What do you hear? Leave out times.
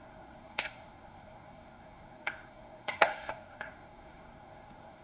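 A metal ladle clinking against a stainless-steel pot and a ceramic bowl while serving noodle soup: about six short, sharp knocks.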